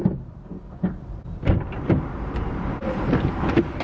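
A person getting into a car's driver's seat: a series of short knocks and thumps with rustling, over a steady low rumble.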